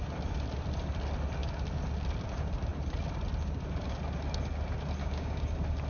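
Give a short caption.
Road noise inside a moving car: a steady low rumble of engine and tyres on wet road.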